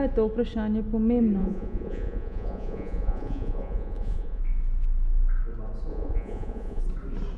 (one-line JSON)
{"title": "Secret listening to Eurydice, Celje, Slovenia - Public reading 7 in Likovni salon Celje", "date": "2012-12-20 19:20:00", "description": "time fragment from 46m13s till 51m15s of one hour performance Secret listening to Eurydice 7 and Public reading, on the occasion of exhibition opening of artist Andreja Džakušič", "latitude": "46.23", "longitude": "15.26", "altitude": "241", "timezone": "Europe/Ljubljana"}